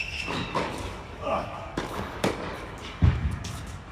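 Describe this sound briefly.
Tennis rallies on an indoor hard court: repeated sharp racket strikes and ball bounces echoing around a large hall, with short high squeaks from the players' shoes between the hits.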